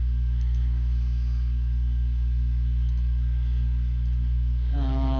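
Computer mouse double-clicking, three quick pairs of faint clicks, over a loud steady electrical hum. A voice starts near the end.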